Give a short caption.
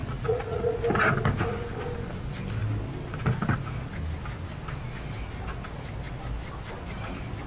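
A small brush scrubbing the oily metal shaft of a Hasler Bern railway speedometer: rapid, quiet scratching strokes of bristles on metal.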